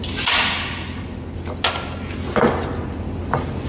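Pneumatic nailer firing: a sharp shot with a short hiss of exhausting air about half a second in, followed by three lighter sharp knocks.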